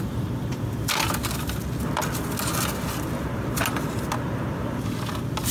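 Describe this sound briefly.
Handling noise of a trapped coyote held on a metal catch pole: a handful of sharp metallic clicks and clinks with some scraping.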